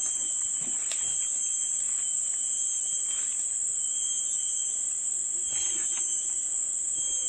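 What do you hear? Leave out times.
Steady high-pitched drone of forest insects, unbroken and even, with scattered faint knocks and clicks.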